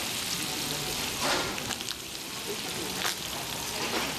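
Hotteok frying in margarine on a flat griddle, giving a steady sizzle, with two short sharp sounds about one and a half seconds in and again past the three-second mark.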